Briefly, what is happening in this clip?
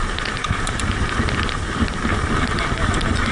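Mountain bike rolling fast down a dirt trail: tyres rumbling over the ground and the bike rattling with scattered clicks and knocks, heard through a handlebar-mounted camera with wind rushing over its microphone.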